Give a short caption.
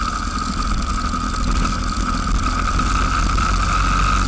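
Racing go-kart engine heard onboard at speed, a high steady note that swells and eases several times as the kart accelerates along straights and backs off for corners, over a deep rumble on the microphone.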